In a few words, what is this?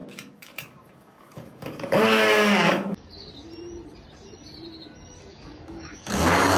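cordless drill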